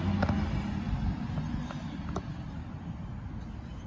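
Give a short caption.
A motor vehicle passing by.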